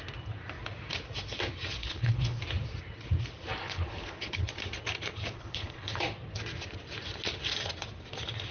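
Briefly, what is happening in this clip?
Paper rustling and crinkling as hands handle folded slips of lined paper, with scissors snipping through paper and many small clicks and taps.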